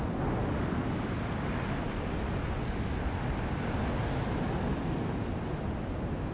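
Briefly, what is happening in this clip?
Surf breaking and washing over a shallow reef and beach, a steady rush of water with wind buffeting the microphone.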